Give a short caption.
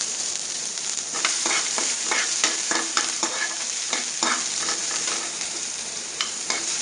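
Chopped onions sizzling in hot mustard oil in a nonstick pan.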